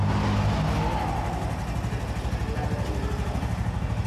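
Honda Biz 125's single-cylinder engine idling with a steady, fast low putter, a little louder in the first second.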